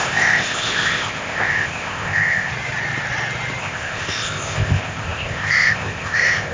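Crows cawing: short calls repeated in two bouts, over a steady low background hum, with a few thin higher bird chirps in between.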